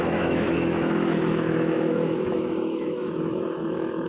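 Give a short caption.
A motor vehicle's engine passing close by on the road, with a steady engine note over tyre and wind noise.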